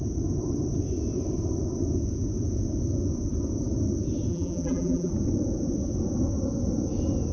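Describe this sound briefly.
Steady high drone of insects over an even low rumble, with a couple of faint clicks.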